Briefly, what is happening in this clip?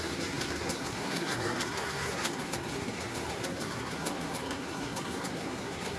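Rice combine harvester's diesel engine running steadily while the machine cuts standing rice, with a fast, light clatter from its working parts over the engine's hum.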